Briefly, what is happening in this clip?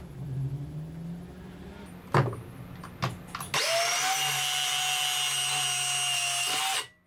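A series of woodworking sounds from separate clips.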